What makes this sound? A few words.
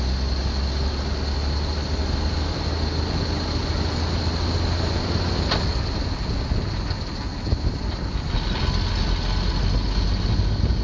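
truck engine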